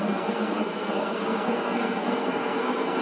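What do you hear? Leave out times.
Small jet engine running loudly and continuously.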